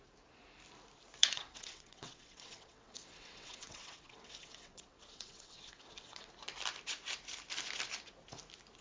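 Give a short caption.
Thin plastic bags crinkling as they are handled and opened, in irregular bursts.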